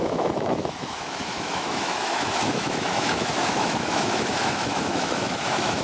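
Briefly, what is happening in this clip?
Sea water rushing and breaking along the hull of a sailing yacht under way, a steady hiss of spray with wind buffeting the microphone.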